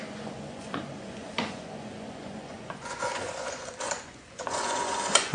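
Rotary telephone dial being wound round by finger and spinning back, a mechanical whirring rattle with clicks. A few single clicks come first, then two longer runs near the end, the second longer and louder.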